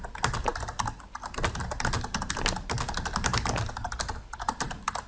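Typing on a computer keyboard: a quick, uneven run of key clicks as a line of text is typed, thinning out near the end.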